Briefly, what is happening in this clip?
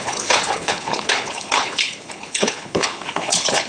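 Close-up eating sounds of two people at a meal: chewing and slurping, with spoons, chopsticks and a ladle clicking against bowls and a stew pot.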